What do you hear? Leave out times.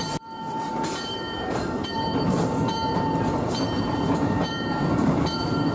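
Train cars rolling along the track: a steady rumble with frequent clicks from the wheels over the rails, and high steady wheel-squeal tones coming and going.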